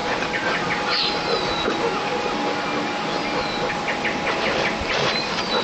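Bernese Mountain Dogs play-wrestling on grass, with a short scuffling sound about four and a half seconds in. Small birds chirp a few times, thin and high.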